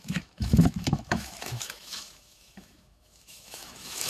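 Close crackling and rustling of dry forest-floor litter and twigs, with several sharp knocks and thumps in the first second or so, as hands work in the litter around a porcini mushroom. A brief lull follows, then a rising rustling hiss near the end.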